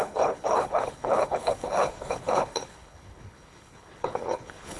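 Black peppercorns and cumin being crushed with a pestle in a mortar: quick gritty pounding strokes, about four a second, that stop about three seconds in. One more knock follows a second later, and the pounding starts again near the end.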